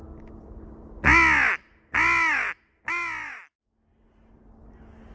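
Three loud, harsh crow caws in a row, about a second apart, the third a little weaker.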